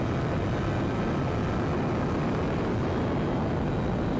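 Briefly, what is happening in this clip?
Honda CBR1000RR's inline-four engine under heavy wind rush. It first holds a slowly rising pitch.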